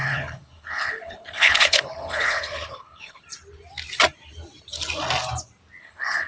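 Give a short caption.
A steel trowel scraping and knocking on bricks being laid in mud mortar.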